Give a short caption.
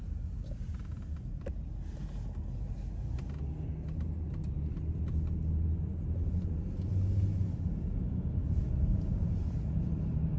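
Inside a moving car.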